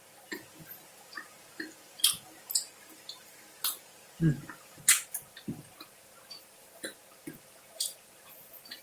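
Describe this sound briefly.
Close-miked mouth sounds of a man chewing soft kerupuk basah (temet): irregular wet smacks and clicks.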